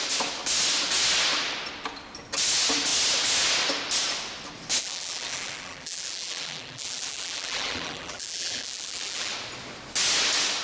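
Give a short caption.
Violin played in hard, scratchy accented bow strokes.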